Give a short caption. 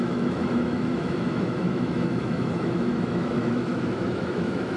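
Long intermodal freight train of pocket wagons carrying lorry trailers rolling steadily past on the station track. The wheels on the rails make an even, unbroken noise with a few steady tones running through it.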